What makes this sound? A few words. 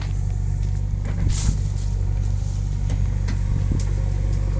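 motor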